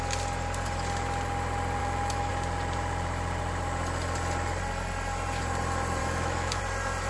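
Kubota L3901 tractor's three-cylinder diesel engine running steadily, with a thin steady whine over its low drone.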